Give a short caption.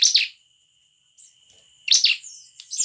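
Bar-winged prinia (ciblek) singing.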